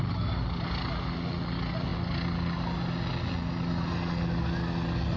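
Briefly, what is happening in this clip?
Steady engine hum.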